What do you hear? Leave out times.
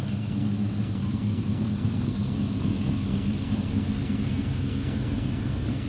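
1977 Chevy C10's small-block V8 idling steadily through Patriot headers and Flowmaster Hushpower HP-2 mufflers.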